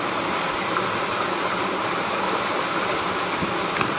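Steady hiss of running water. A few light clicks come from a lure being handled at a plastic tackle box, the clearest one near the end.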